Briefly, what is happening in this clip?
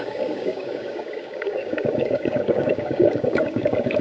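Scuba divers' exhaled bubbles rushing and gurgling out of a regulator, heard underwater.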